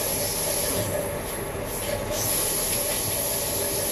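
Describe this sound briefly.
Steady running noise inside a locomotive cab as the train travels along the track, with a high-pitched whine throughout.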